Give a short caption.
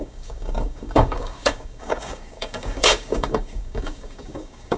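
Handling of a cardboard trading-card box and its cards: irregular sharp clicks and taps with short bursts of rustling as the box is opened and its contents are moved about.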